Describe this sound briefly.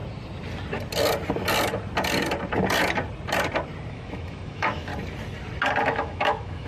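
Hand tools working a tight 10 mm bolt under the hood.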